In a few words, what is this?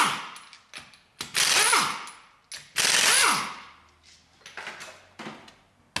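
impact wrench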